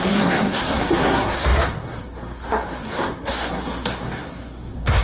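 Cardboard scraping and rustling as a long flat-pack shelf panel is slid out of an upright cardboard box. Two sharp knocks come through it, about one and a half seconds in and again near the end, with a few lighter knocks between.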